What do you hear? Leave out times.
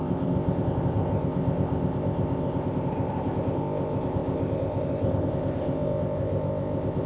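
Mercedes-Benz Citaro G articulated bus's diesel engine and Voith automatic gearbox running under way, heard from inside the cabin.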